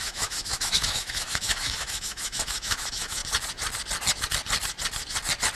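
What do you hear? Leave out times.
Emery cloth rubbed quickly back and forth around a new pump shaft sleeve, a fast run of rasping strokes with a short pause late on. It is a light scuffing of the sleeve's tarnished surface.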